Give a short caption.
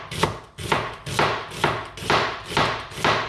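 Kitchen knife cutting a red onion on a white plastic cutting board. First come a few separate cuts and knocks as the onion is trimmed and halved.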